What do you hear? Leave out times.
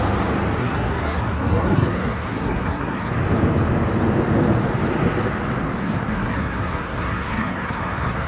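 Road traffic passing.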